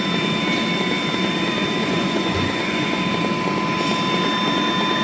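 Swagelok M200 orbital TIG welding system mid-weld, on the last level of the weld program with the arc burning inside the enclosed head: a steady, even hum and hiss with two constant thin whines.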